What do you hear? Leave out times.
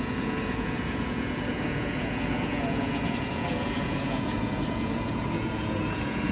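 Motor of a radio-controlled model boat running steadily, a hum of several held tones over a noisy wash.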